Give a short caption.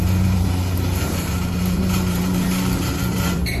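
Westinghouse hydraulic elevator running, heard from inside the car: a steady low hum with two held tones.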